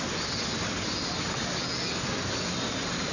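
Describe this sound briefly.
Steady outdoor ambience.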